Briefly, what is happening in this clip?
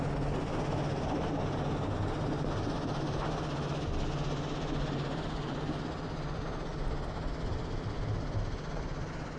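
A passenger bus driving past close by.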